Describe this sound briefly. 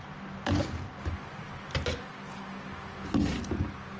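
Stainless steel tongs clicking and knocking against a plastic bowl and tub in a metal sink as bait lumps are picked up and packed in: scattered sharp taps.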